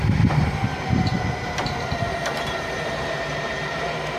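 1959 Willys truck rolling slowly: low rumbles and a few clunks in the first second and a half, then a steady low hum with a faint whine.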